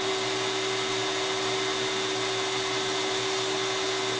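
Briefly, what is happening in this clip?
Router spindle on a LowRider CNC machine running with a steady whine.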